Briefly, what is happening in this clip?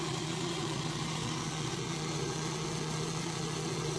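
Small petrol engine running steadily.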